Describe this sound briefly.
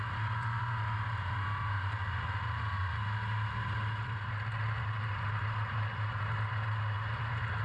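360 sprint car's V8 engine running hard at racing speed, heard from the cockpit: a loud, steady engine drone with little change in pitch.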